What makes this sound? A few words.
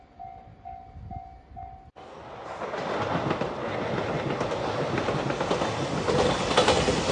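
train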